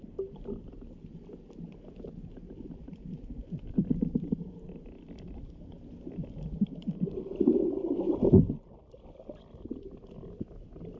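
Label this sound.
water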